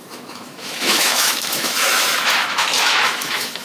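Rustling and crinkling of a large diamond painting canvas and its plastic cover film being handled. It starts about a second in and swells and fades in waves.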